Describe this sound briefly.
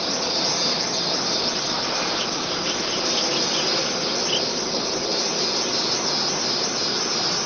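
Insects chirring.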